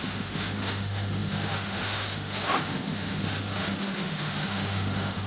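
Ride inside a moving ropeway gondola cabin: a steady low hum under a faint airy hiss that rises and falls.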